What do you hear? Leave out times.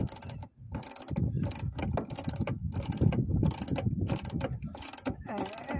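A ratchet spanner clicks in quick runs as it winds a nut down a threaded tie-down rod onto a steel plate, with short pauses between runs.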